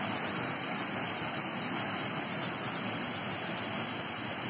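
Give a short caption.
Steady rushing of swollen, muddy river water spilling over a concrete weir and churning in the pool below.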